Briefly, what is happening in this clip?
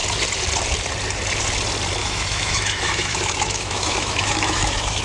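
Compost tea pouring from a plastic watering can onto beet leaves and soil: a steady splashing trickle.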